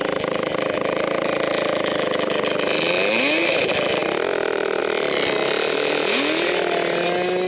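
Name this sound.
go-kart engine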